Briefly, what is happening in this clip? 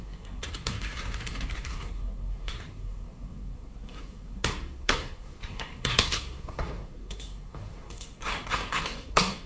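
Computer keyboard typing.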